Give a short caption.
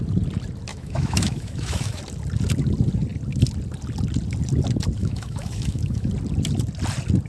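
Wind buffeting the microphone over water lapping against a small outrigger boat's hull, a steady fluctuating rumble, with a few short clicks scattered through it.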